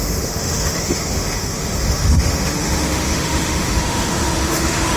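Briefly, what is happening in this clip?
Steady chirring of insects in the surrounding trees over low rumbling outdoor noise.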